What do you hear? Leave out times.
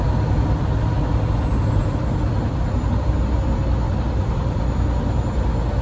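Peterbilt 389 semi truck's diesel engine running, a steady low drone.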